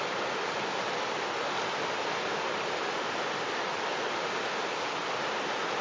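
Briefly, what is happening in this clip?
Rushing river water, a steady, even hiss with no breaks.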